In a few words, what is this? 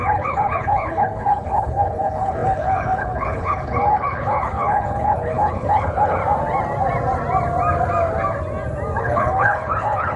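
choir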